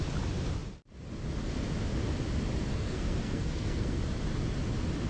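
Steady rush of a waterfall, with wind rumbling on the microphone. The sound cuts out for a moment about a second in, then returns unchanged.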